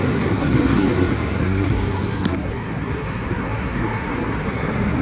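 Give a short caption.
Buses and town traffic: a bus pulls away and a car drives past.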